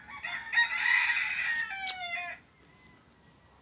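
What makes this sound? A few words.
rooster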